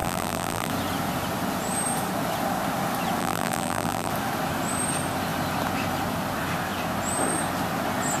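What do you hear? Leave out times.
Steady distant road-traffic hum.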